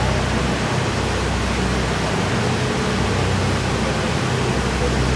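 Large fountain's water jets rushing and splashing as a steady, even wash of falling water.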